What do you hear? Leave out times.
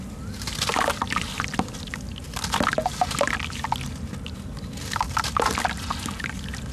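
Soft sand-cement chunks crumbled by hand over a basin of water, wet grit falling into the water and hands splashing as they dip and squeeze the chunks, in irregular bursts.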